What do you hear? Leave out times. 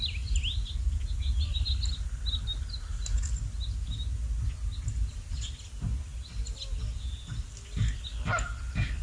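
Birds calling: scattered short bursts of high calls.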